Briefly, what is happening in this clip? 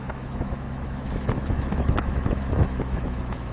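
Steady road and engine noise of a moving car, a constant low rumble with some wind, heard from inside the car.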